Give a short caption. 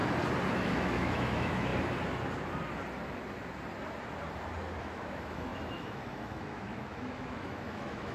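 Traffic on a busy road: a steady wash of passing cars.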